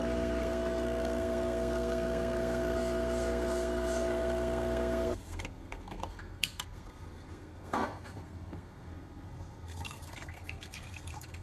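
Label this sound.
espresso machine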